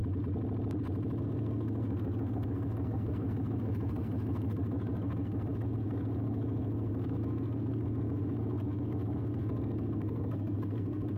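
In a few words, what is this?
motorcycle engine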